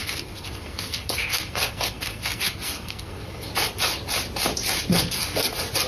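Shaving brush bristles rubbing lather over stubble, a quick series of faint scratchy strokes.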